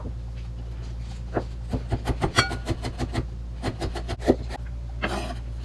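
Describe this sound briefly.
Kitchen knife slicing radishes on a bamboo cutting board.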